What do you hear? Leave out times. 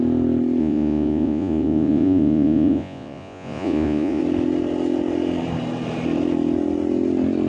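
Honda XL250's single-cylinder four-stroke engine pulling under throttle on a trail ride.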